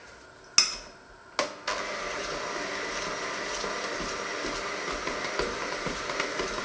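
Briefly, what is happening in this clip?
A few sharp clicks as dough hooks are fitted.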